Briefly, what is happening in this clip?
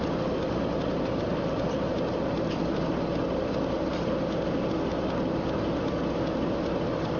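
Industrial wood chipper with a large electric drive motor running at speed, its chain infeed conveyor rattling as it carries a log toward the chipper: a steady, loud mechanical din with a constant hum and scattered light clanks. No wood is being chipped yet.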